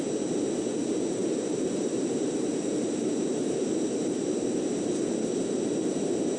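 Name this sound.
owl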